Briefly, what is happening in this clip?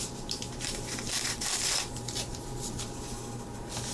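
Foil booster packs crinkling and rustling softly as they are handled and set down, in short scattered rustles.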